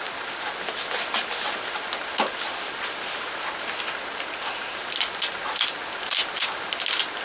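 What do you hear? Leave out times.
Plastic pyraminx puzzle being turned by hand.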